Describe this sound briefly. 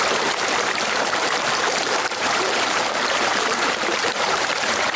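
Water from stone bathing spouts pouring steadily into a pool and splashing on the surface.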